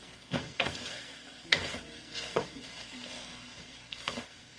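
Beef cubes sizzling in a tomato-and-spice base in a pot while a wooden spoon stirs them, with a few sharp scrapes and knocks of the spoon at uneven intervals.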